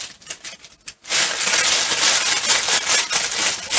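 Plastic packaging crinkling and rustling as it is handled and opened, a dense crackle that starts about a second in after a few faint clicks.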